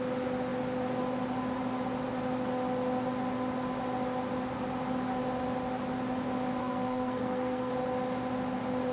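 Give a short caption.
A steady hum made of several fixed tones, unchanging throughout.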